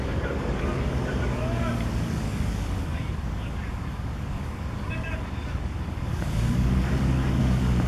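Outdoor background of a steady low rumble with faint, distant voices. The rumble swells louder from about six seconds in and eases off again before the end.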